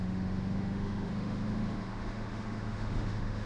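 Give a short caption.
1998 Subaru Impreza WRX STi's turbocharged flat-four engine running as the car drives along, heard from inside the cabin. Its note rises a little and falls back a couple of times over road and wind noise.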